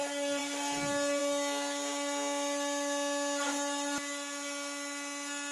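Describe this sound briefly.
Cordless Dremel oscillating multi-tool cutting through a plexiglass sheet.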